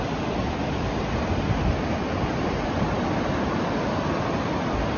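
Steady rush of surf breaking offshore and washing up a sandy beach.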